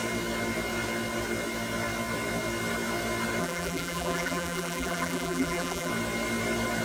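Steady hum with several faint whining tones from a DIY T12 soldering station running on mains power while its tip heats up, with its cooling fan and 24 V power supply running. A single short click comes just after the start.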